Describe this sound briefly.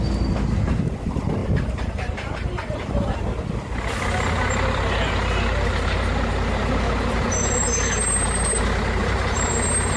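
Diesel city buses running and idling close by.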